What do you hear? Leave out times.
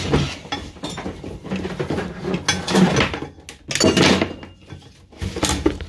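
Irregular metal clanks and knocks as an electric winch and its steel hitch-receiver mount are handled and shifted on a workbench.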